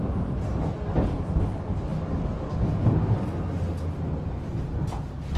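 Tram running on its rails, a steady low rumble with a few knocks that dies down near the end as the tram slows for a stop.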